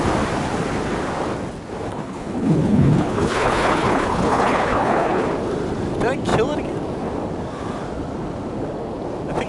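Wind rushing over the microphone in flight, rising and falling in gusts and loudest a little before the middle.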